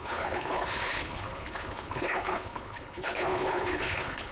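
A steel spoon stirring thick, hot curry gravy in a pan: wet sloshing and squelching in uneven strokes, with a few short knocks of the spoon against the pan.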